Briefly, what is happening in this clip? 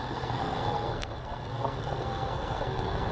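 Riding noise from a bicycle rolling along an asphalt street: a steady rush of wind on the handlebar-mounted camera's microphone with tyre hum underneath, continuous with only small shifts in level.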